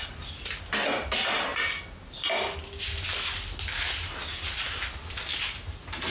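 Metal tools being handled, clinking and clattering in a run of short knocks, with one brief ringing clink about two seconds in.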